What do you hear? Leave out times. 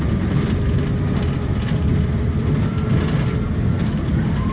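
Cabin noise of a moving city bus: a steady low engine and road rumble with frequent clicks and rattles from the body and windows.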